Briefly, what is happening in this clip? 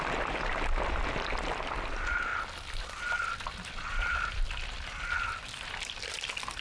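Hot frying oil sizzling and crackling in a deep cauldron as fried chicken pieces are lifted from it in a wire-mesh strainer.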